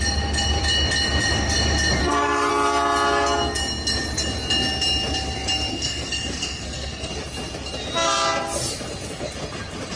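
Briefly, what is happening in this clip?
ALCO RS-11 diesel locomotive approaching and passing, its V12 diesel engine a steady low rumble that grows louder as it nears.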